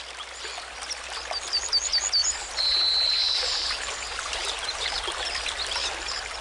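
Small mountain stream trickling over rocks, a steady high hiss. A bird calls over it: a quick run of about five notes, then a high held whistle about three seconds in.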